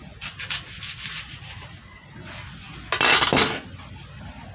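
Unripe dragon fruit being pulled apart by hand after being cut around with a knife: faint rustling of its leafy skin scales, then one short, loud tearing crack a little past halfway as the two halves split open.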